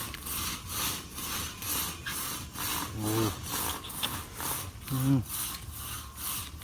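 A steady rasping pulse, about three times a second, with two short grunt-like vocal sounds, about three and five seconds in.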